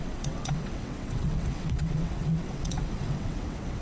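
A few separate, sharp clicks from a computer mouse and keyboard, about four spread over the few seconds, over a faint low rumble.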